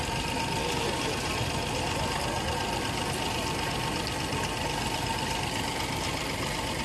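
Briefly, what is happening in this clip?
Motorboat engine running steadily as the boat cruises, a continuous hum with a few steady tones.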